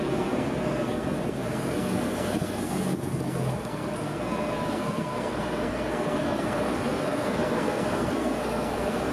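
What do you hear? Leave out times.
City street traffic: cars and vans passing through an intersection, as a dense, steady wash of engine and tyre noise with a steady hum underneath.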